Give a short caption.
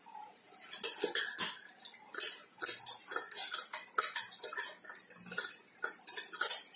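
Plastic spoon stirring sugar into water in a glass tumbler: rapid, irregular clinks and scrapes against the glass as the third spoonful of sugar dissolves.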